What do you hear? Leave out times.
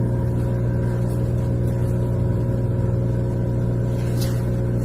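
A steady low electrical hum with a few faint higher tones held above it, unchanging throughout.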